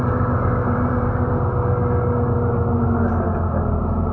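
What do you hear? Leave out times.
Steady low drone of a moving road vehicle heard from inside its cabin: engine and road noise.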